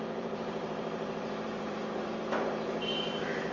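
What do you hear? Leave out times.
Marker writing on a whiteboard.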